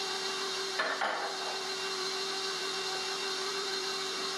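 Electric stand mixer running steadily, beating cookie dough in its steel bowl, with a couple of short knocks about a second in.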